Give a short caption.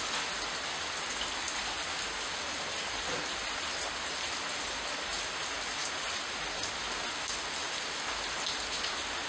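Steady rain falling on shrub leaves, an even hiss with scattered louder drop ticks.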